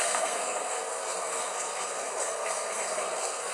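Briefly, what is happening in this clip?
Steady outdoor rushing noise with faint, steady high tones in it. It starts suddenly and cuts off suddenly.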